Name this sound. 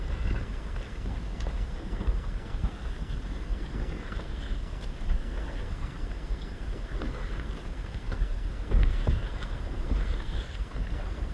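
kayak paddle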